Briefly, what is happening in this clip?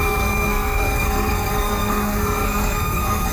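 Fire apparatus siren heard from inside the cab.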